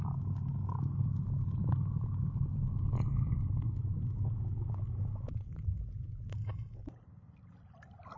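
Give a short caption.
Muffled underwater rumble from a camera held under the sea, with scattered clicks and scrapes.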